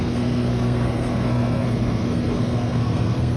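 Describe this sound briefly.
Extra 300 aerobatic plane's piston engine and propeller droning steadily in flight, heard inside the cockpit with a constant rush of air noise over a low, even hum.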